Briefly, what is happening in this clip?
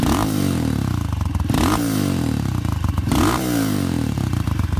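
Modified 2004 Honda CRF230F's single-cylinder four-stroke engine, high-compression rebuilt and fitted with a Protork PowerCore 2 full exhaust, idling and blipped repeatedly, about a dozen quick revs.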